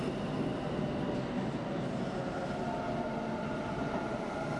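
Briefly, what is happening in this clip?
Electric commuter train running.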